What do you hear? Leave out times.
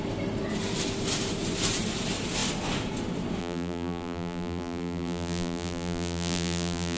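Supermarket ambience: a steady low hum.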